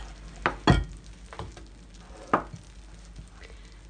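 A glass baking dish of freshly baked cinnamon rolls set down and shifted on a table with an oven mitt: a few light knocks, the loudest about a second in and another about halfway through.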